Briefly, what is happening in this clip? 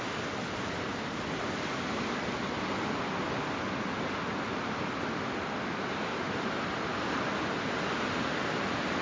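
Sea surf washing in over rocks and sand, a continuous rush of water.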